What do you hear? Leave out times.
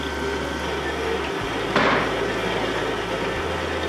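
Horizontal metal-cutting bandsaw running with its coolant flowing, the blade cutting through a bar of aluminum round stock.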